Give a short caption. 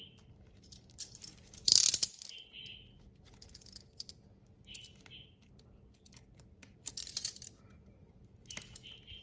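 Clear plastic shrink wrap being torn and peeled off a vinyl record jacket.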